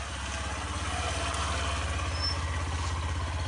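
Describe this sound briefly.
Motorcycle engine running at low speed, a steady low pulsing that grows gradually louder.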